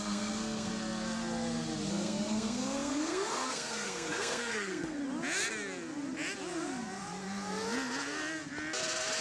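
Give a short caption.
Sport motorcycle engines at a stunt show.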